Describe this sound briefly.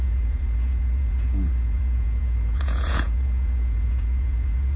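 Nemesis Audio NA-8T subwoofer in free air playing a steady, deep test tone at about 20 Hz from a tone-generator app.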